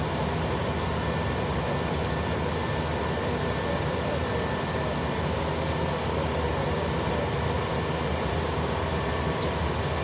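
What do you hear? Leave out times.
Steady jet airliner cabin noise in the climb: a constant low engine and airflow rumble with a faint steady high hum, heard from inside the aircraft.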